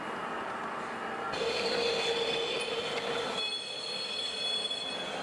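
Model train running along its track, with steady high whining tones that start about one and a half seconds in.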